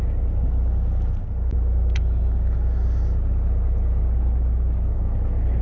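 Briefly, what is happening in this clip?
Steady low rumble of the fishing boat's engine running.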